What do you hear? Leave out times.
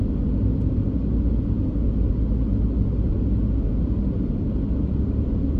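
Car heard from inside the cabin.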